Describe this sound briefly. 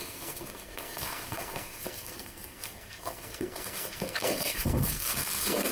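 Rustling and crinkling of wrapping as German silver puja trays are unwrapped and handled, with the metal trays clinking now and then.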